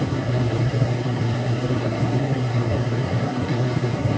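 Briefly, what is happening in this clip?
Steady, loud low rumbling noise with an even hiss above it, starting abruptly after a brief dropout.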